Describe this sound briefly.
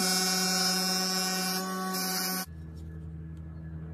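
Workshop power tools.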